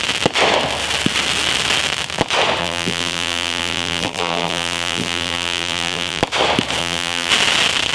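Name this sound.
firework cake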